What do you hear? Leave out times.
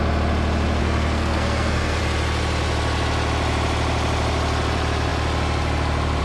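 Ford 4600 tractor's three-cylinder engine idling steadily, with an even, unchanging pitch.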